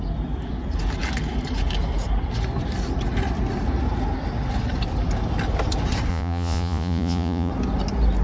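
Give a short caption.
Chewing and eating sounds.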